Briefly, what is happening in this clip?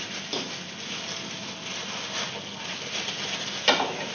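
Steady kitchen hiss with three short, light clinks, small spoons against bowls while food is dipped and coated in beaten egg.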